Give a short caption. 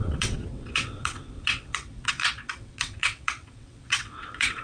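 Small plastic clicks of buttons being pressed, one after another at an uneven pace, on a handheld remote for battery LED lights, with some soft handling rustle in between.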